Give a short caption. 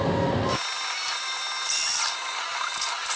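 Light handling noise as 3D-printed plastic tire-mold halves and a cordless drill are set down on a table.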